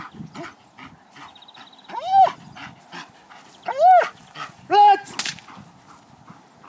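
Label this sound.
dog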